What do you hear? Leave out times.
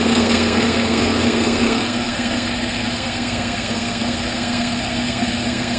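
Vertical milling machine running, its cutter taking a flat off a metal air-manifold block.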